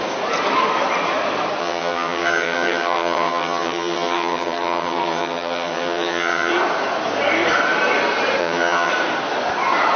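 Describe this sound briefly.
Dogs giving many short, fairly high-pitched barks and calls over the steady chatter of a crowd.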